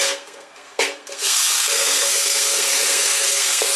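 Electric drill boring a pilot hole into a compressor's metal plate with a twist bit. A short run stops just under a second in; a brief burst follows, then a long steady run with motor whine and the hiss of the bit cutting metal.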